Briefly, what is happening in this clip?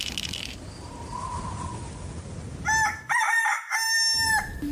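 Night-to-dawn ambience.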